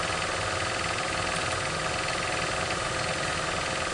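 Steady background hum with a few constant tones over a low rumble, the sort a computer's cooling fan makes when picked up by a desk microphone.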